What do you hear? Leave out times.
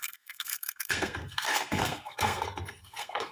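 Irregular scraping, clicking and rustling of plastic and metal as a mini-split AC control board is pried out of its housing with a flat tool.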